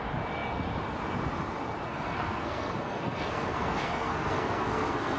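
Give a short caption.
Jet airliners passing low overhead on final approach to land, including a KLM Fokker twin-jet with tail-mounted engines: a loud steady rush of jet noise with a thin whine that slowly falls in pitch as each aircraft goes by.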